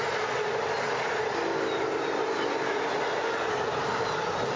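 An Amtrak passenger train's Amfleet coaches passing at speed: a loud, steady rush of wheels on rail, with a steady ringing note throughout.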